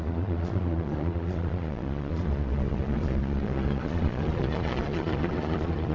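Automatic car wash working over the car, heard from inside the cabin: a loud, steady rush of water and coloured foam spray against the body and windows, with a deep rumble underneath.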